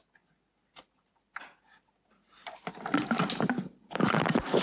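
A few faint clicks, then, about three seconds in, loud rustling and scraping right at the microphone in two long bursts: handling noise from equipment being moved around at the lectern.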